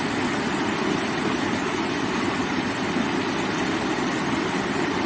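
Shallow rocky river rushing over stones in small rapids: a steady, unbroken rush of water, fullest in the low and middle range.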